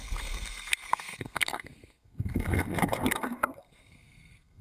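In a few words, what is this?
scuba bubbles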